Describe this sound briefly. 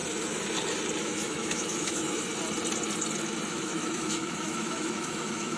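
Steady roar of a gas burner under an iron kadai, with samosas sizzling and crackling in the hot frying oil.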